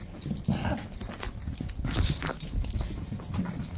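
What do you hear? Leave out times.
Puppy barking and yipping several times, with a high jingling running under it for much of the time.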